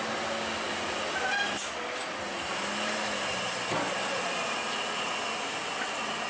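Diesel engine of a loaded Hino dump truck running under load as the truck crawls up through a tight hairpin bend and passes close by: a steady low drone mixed with road and air noise.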